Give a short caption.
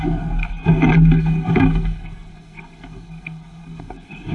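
A single sculling boat being rowed.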